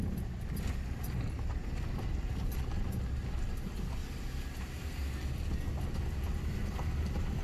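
Car driving slowly over a rough, broken road surface: a steady low rumble of engine and tyres with faint scattered knocks.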